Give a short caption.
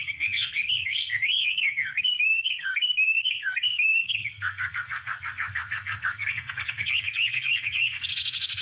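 Chinese hwamei singing a loud, continuous run of rapid, varied warbled phrases.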